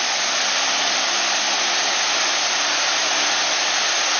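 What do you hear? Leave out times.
A waterfall cascading over rocks: white water rushing in a steady, loud hiss.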